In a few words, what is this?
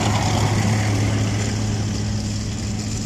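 half-track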